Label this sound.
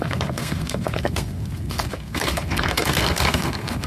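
paper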